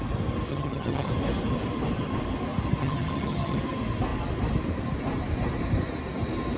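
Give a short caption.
Electric passenger train pulling into a station, its wheels rumbling steadily on the rails.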